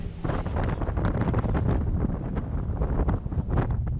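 Wind buffeting the microphone: an uneven low rush broken by small crackling gusts.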